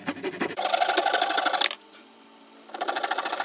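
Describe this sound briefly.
Fine-toothed hand saw cutting through a small piece of wood, trimming it flush against a table edge, in three runs of quick back-and-forth strokes with short pauses between.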